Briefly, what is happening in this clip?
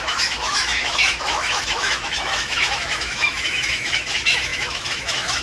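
Continuous dense chatter of many birds calling at once, with many short overlapping calls and no single call standing out.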